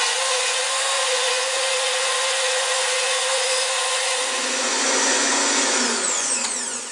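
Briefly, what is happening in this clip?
Vitamix blender motor running, blending a thick zucchini-and-tahini hummus while the tamper pushes it into the blades.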